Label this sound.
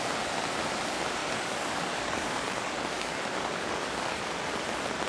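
rain and floodwater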